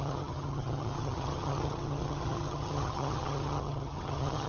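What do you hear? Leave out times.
A 2000 Sea Ray 34-foot cruiser's engines running steadily at speed, with a constant rush of wind and water, heard from the helm inside the canvas enclosure.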